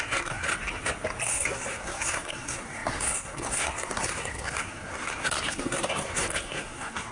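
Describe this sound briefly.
Close-miked eating by hand: wet squelching as rice and curry gravy are squeezed together in the fingers, and chewing with lip smacks and many small wet clicks.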